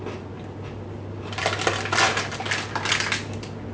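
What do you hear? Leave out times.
Plastic Oreo cookie package crinkling as it is picked up and handled, in two spells of crackling.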